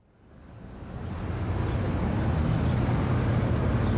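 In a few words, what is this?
traffic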